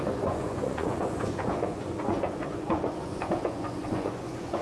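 Escalator running: a steady mechanical hum with a constant tone, and irregular rattling clicks from the moving steps and drive.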